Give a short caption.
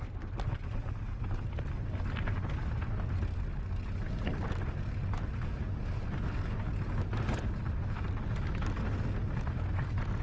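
Wind rumbling on the microphone of a mountain bike rider's camera at speed, with scattered knocks and rattles from the bike over rough ground.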